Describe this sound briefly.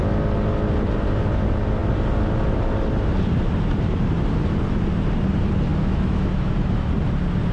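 Motorcycle engine running while riding along the road, with wind rushing over the microphone and road noise.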